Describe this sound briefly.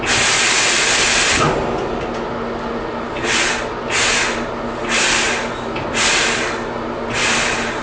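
Hankyu 6300 series electric train standing with a steady electrical hum, while its compressed-air system lets out hisses.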